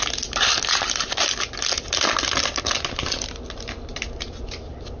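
Foil wrapper of a 2020 Donruss football card pack crinkling and tearing as the pack is ripped open and the cards pulled out. The crackling dies down after about three and a half seconds.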